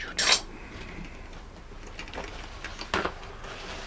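A few brief clinks and knocks of painting tools: a sharp one about half a second in, fainter ones around two and a half seconds, and another sharp one just after three seconds.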